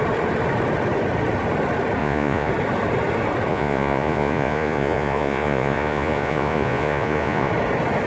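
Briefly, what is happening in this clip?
Steady running noise of a moving vehicle: tyre, engine and wind rush.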